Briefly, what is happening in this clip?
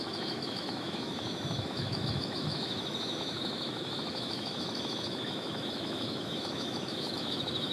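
Steady high-pitched chorus of night insects over a constant low rumble.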